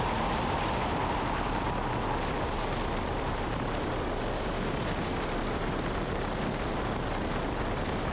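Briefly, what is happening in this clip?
Ultralight aircraft's two-cylinder V-twin lawnmower-type engine turning the propeller through a reduction drive, heard close behind the engine, running steadily.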